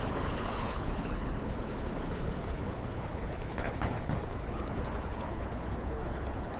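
Steady road traffic noise heard from a moving bicycle, with a quick run of three knocks about three and a half seconds in.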